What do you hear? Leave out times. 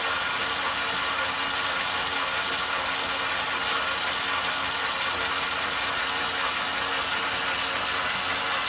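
enMotion automatic paper towel dispenser's small electric motor running steadily, a continuous even hum.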